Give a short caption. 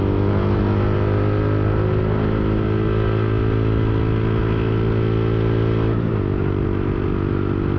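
Yamaha XSR155's single-cylinder engine through an aftermarket Akrapovic-replica exhaust, riding through the gears.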